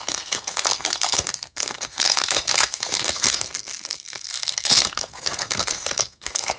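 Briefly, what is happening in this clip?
Foil Pokémon booster-pack wrapper being torn open and crinkled: several runs of ripping and crackling separated by short pauses.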